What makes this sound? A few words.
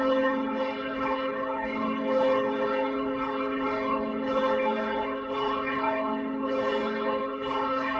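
church bell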